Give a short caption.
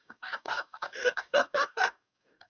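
Men laughing in short, choppy bursts, mixed with a little talk.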